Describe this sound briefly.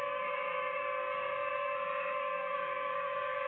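Quadcopter drone's motors and propellers in flight: a steady high hum with several overtones.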